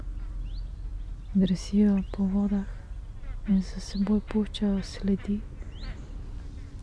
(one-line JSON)
{"title": "walking poems, Slovenia - walking poems", "date": "2012-09-02 18:24:00", "description": "late summer ambience while walking the poem", "latitude": "46.43", "longitude": "15.66", "altitude": "264", "timezone": "Europe/Ljubljana"}